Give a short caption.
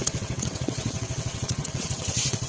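A small engine running steadily with a fast low pulsing, under light crackling and clicking.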